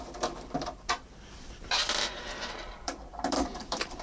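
Screwdriver working the screws out of a Macintosh Plus's plastic rear case: scattered small clicks and knocks of the driver in the screw heads and against the case. There is a longer scrape about two seconds in and a louder knock about three and a half seconds in.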